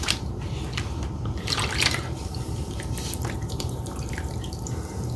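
Liquid sealer sloshing and dripping as a black tray is worked in a plastic tub of sealer and lifted out: a few soft splashes and drips, the loudest about one and a half seconds in.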